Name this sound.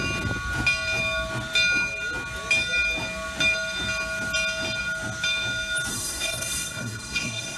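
steam locomotive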